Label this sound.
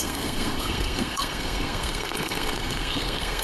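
bird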